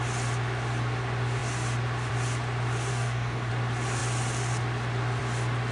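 Steady low hum over a constant background hiss, broken every second or so by short, soft bursts of higher hiss.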